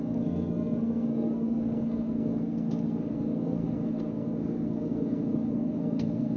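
Simulated aircraft engine sound from the flight training device, a steady low drone with the rpm just reduced ahead of the descent.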